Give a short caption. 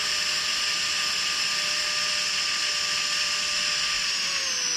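Freewing 70 mm electric ducted fan with an inrunner motor, heard from a camera on the RC jet's fuselage: a steady high-pitched whine over a rushing hiss.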